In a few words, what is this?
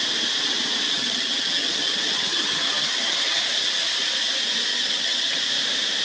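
insects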